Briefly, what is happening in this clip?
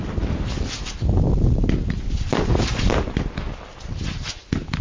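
The 5035 Hurrican fireworks battery firing shot after shot.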